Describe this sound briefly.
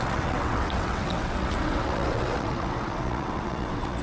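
Batter-coated skewers deep-frying in a wide pan of hot oil: a steady sizzling hiss.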